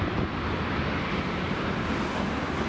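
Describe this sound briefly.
Jet engines of Airbus A320 airliners on landing approach.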